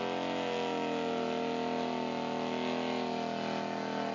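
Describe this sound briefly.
Cruiser motorcycle doing a stationary burnout: the engine held at high revs while the rear tyre spins on the pavement.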